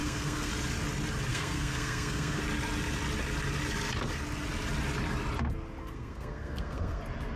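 Water splashing and churning in a boat's aerated live well over a steady rush of wind on the microphone. A sharp knock about five and a half seconds in, after which it is quieter.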